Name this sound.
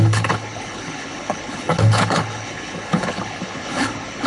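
hand work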